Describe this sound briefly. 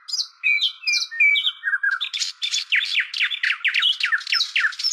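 Several small birds singing: rapid runs of short chirps that fall in pitch, with some whistled notes in between. The sound is thin, with nothing low in it.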